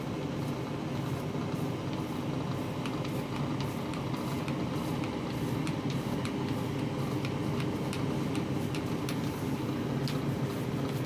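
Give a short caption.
Small foam paint roller rolling back and forth along a painted frame: a steady soft rolling noise with a few faint ticks.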